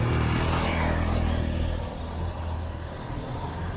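A motor vehicle passing close by on the street, loudest in the first two seconds and then fading away.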